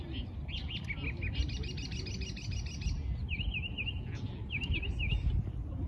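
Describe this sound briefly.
Small birds chirping and twittering: quick runs of high notes and repeated falling chirps, over a steady low rumble.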